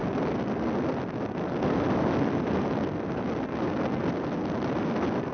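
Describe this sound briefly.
Steady rush of airflow over the onboard camera's microphone of a Parrot Disco fixed-wing drone in flight, mixed with the drone's spinning propeller.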